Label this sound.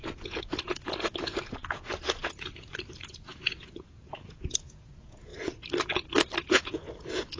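chewing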